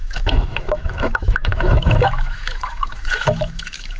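River water sloshing and splashing right at the microphone as people wade and feel about chest-deep in the river, with irregular low knocks and sharp splashy clicks, heaviest in the first two seconds.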